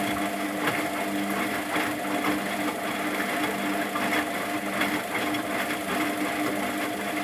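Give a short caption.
Luxor WM 1042 front-loading washing machine turning its drum during the fabric-softener rinse: a steady motor whir with a few held tones over the churning of the wet load.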